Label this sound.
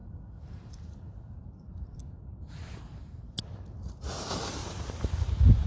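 firecracker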